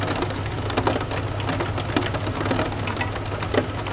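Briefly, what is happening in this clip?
Steady rain falling on a puddle, dense and even.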